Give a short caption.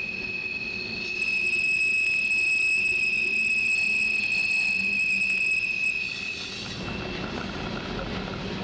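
Freight train heard from on board, rolling steadily with its steel wheels squealing against the rails.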